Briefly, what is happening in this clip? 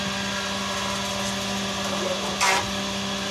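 Multifunction woodworking machine (type 442A) with a 7-inch circular saw blade ripping a heavy wooden door-frame beam.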